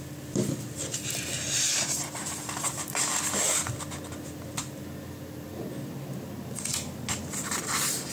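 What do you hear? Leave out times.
A4 printer paper being folded and creased by hand: scattered rustles and fingers rubbing along the folds, with a few sharper crackles.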